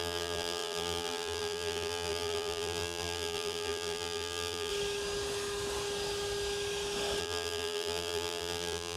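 Honda battery-powered leaf blower running at a steady speed: one constant whine from the electric fan over a strong rush of air, not changing in pitch or level.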